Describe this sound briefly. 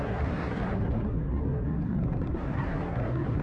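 Loud, steady rush of air buffeting the onboard camera's microphone on an RC glider in flight.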